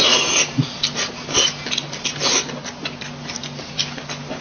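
Eating noises: a burst of slurping instant noodles, then short, scattered mouth and chewing sounds with light clicks of chopsticks and dishes, over a faint steady low hum.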